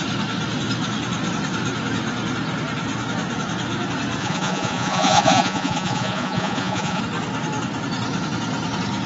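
Two short blasts of a miniature steam locomotive's whistle, close together a little past halfway, over a steady low background rumble.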